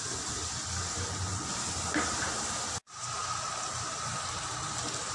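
Chopped vegetables sizzling as they fry in oil in a nonstick wok, stirred with a wooden spatula that knocks the pan once about one and a half seconds in. The sound cuts out for a moment just after three seconds, then a steady sizzle of masala cooking in the wok goes on.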